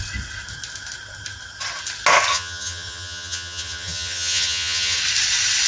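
Marinated chicken pieces laid onto a hot, oiled tawa with tongs. There is a sharp knock of the tongs on the pan about two seconds in, then oil sizzling under the chicken that grows steadily louder from about four seconds in.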